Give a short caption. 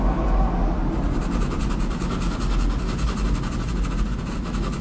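Colored pencil rubbing on toned drawing paper in light, quick back-and-forth shading strokes, softening edges, over a low steady room hum.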